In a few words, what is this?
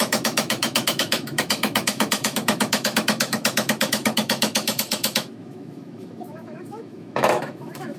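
hammer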